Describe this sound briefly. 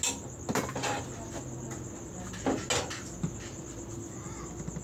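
Small metal frying pans and a ladle clattering and clinking on a gas stove in irregular bursts as crepe batter is ladled and the pans are handled, with a steady high-pitched trill running underneath.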